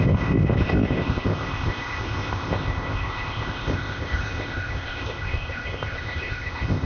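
Railroad crossing warning bells ringing steadily as the crossing is activated, over a low rumble that swells about half a second in and again near the end.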